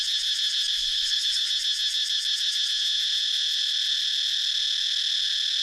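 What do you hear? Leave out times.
A dense chorus of cicadas singing: a loud, steady, high-pitched buzz with a fast pulsing, loud enough to read about 84 dB on a sound meter.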